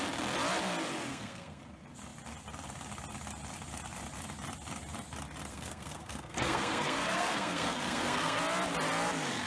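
Drag car engine revving hard during a burnout. There is a short rev that rises and falls about half a second in; from about six and a half seconds in it turns louder, the revs bouncing up and down.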